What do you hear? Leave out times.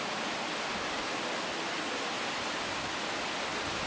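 Waterfall: falling water rushing steadily and evenly, loud and unbroken.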